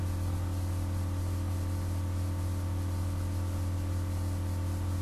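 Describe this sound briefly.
Steady low electrical hum with a faint hiss, the recording's background noise, and no other sound.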